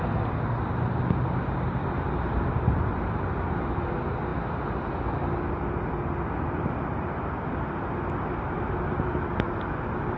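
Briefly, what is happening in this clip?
Steady outdoor city background noise: a low, even rumble with a faint hum, as picked up by a phone's microphone.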